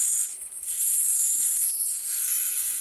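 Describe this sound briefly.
Bar-winged prinia nestlings begging.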